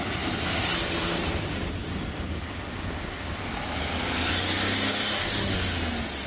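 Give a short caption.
Road traffic.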